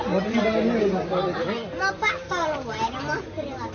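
Several people talking over one another: indistinct group chatter.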